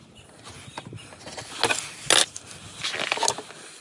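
Hand tools being handled on a wooden post: two sharp clicks about half a second apart as a steel rule and pencil are set against the wood, followed by softer scraping and handling noise.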